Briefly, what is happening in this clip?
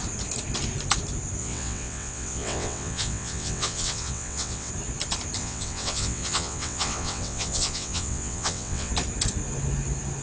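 Computer keyboard being typed on in quick bursts of keystrokes with short pauses between them, over a steady high-pitched whine.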